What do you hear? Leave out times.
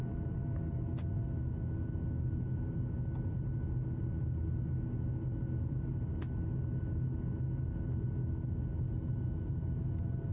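Boeing 737 MAX 8's CFM LEAP-1B jet engines at climb power, heard inside the cabin over the wing just after takeoff: a loud, steady rumble with a steady whine.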